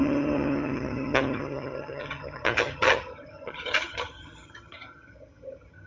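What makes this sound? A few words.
backhoe engine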